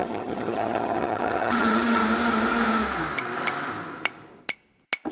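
Vitamix A3500 blender running, puréeing tomatoes, jalapeños, onion and water into a smooth salsa: a steady whirring that picks up a higher whine about two seconds in, then winds down as the motor stops near the end.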